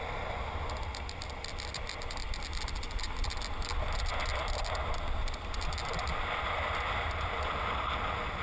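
Wind buffeting the microphone over the rattle of a kite buggy rolling across hard sand. The quick clattering eases about five and a half seconds in, leaving a steadier rush of wind and wheels.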